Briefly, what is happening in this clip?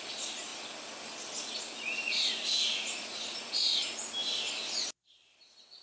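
Small birds chirping and twittering over a steady background hiss, many short calls with some quick up-and-down slurred notes.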